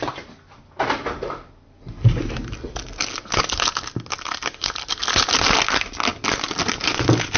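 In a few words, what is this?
card pack wrapper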